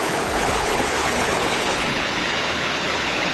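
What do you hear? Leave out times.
Fast, muddy floodwater rushing through streets: a steady noise of turbulent water.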